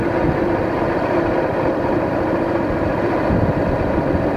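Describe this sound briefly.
Cruiser motorcycle engine running steadily at a constant road speed, with a constant drone, heard from the rider's seat. Wind rumbles across the microphone under the engine note.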